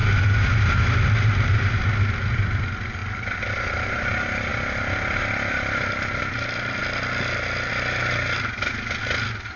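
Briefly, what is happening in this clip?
Off-road vehicle's engine running steadily under throttle while riding.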